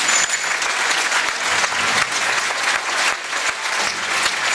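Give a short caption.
Crowd of spectators applauding, many hands clapping steadily.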